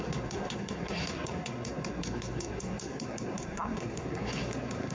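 Metal forceps picking and tapping at the calcified shell of a Cuvier's dwarf caiman egg: a quick run of light clicks, about five a second.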